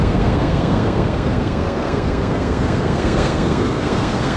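Ocean surf breaking and washing over coastal rocks: a steady rush of white water, with a strong swell running.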